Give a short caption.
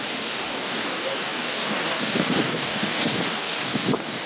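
Steady rushing wind and ship running noise on the open deck of a steamship under way.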